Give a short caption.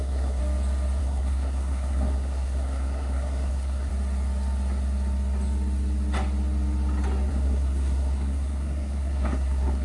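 Hitachi hydraulic excavator's diesel engine running steadily and loudly while it digs a trench, with a few sharp knocks along the way.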